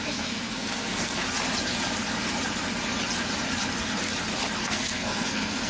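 Paper pages of a colouring book being turned by hand, giving a few faint rustles and soft ticks over a steady background hiss.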